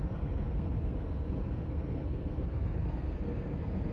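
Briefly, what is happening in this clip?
Steady low rumble of a Hurtigruten coastal ship's machinery on its open deck, with a faint steady hum above it.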